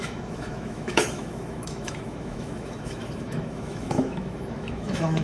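Lemon-lime soda poured in a thin stream from a bottle into a glass of makgeolli, with a couple of sharp light clicks, one at the start and one about half a second in. A short hum of voice comes near the end.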